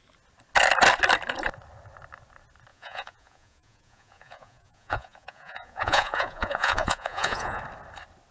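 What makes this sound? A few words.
underwater camera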